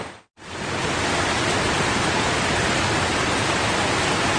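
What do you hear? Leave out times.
Heavy rain falling in a steady, dense hiss.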